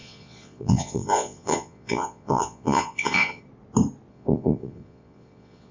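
Metal teaspoon stirring sugar and water in a ceramic mug, clinking against the sides about three times a second, then one more clink and two duller knocks.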